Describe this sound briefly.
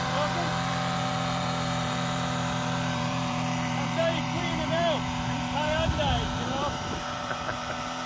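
A smoking, crashed Hyundai SUV's engine running at low revs.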